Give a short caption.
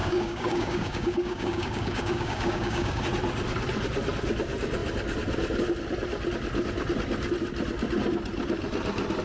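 A small engine running steadily at a constant pitch, with a fast mechanical flutter, over general street noise.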